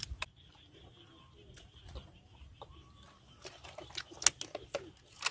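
Close eating sounds: chewing and lip smacks with scattered short clicks, the loudest about four and a half seconds in, over a faint steady high hum.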